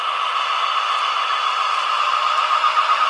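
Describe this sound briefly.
Model freight train pulled by a model B&O SD-9 diesel locomotive running on layout track.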